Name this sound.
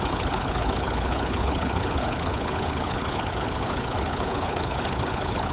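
diesel engine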